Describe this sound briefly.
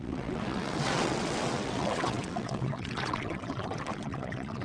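Underwater water ambience.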